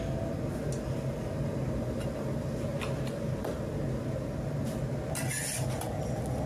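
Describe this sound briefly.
Steel candy scrapers clinking and scraping on a stainless steel table as boiled sugar candy is worked, over a steady low hum.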